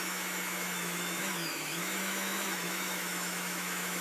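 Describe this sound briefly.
Hydraulic torque pump running continuously at 3,500 psi setting, driving a torque wrench head tightening a flange stud nut.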